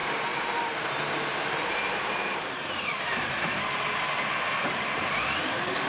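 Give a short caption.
Backhoe loader's diesel engine running steadily under hydraulic work.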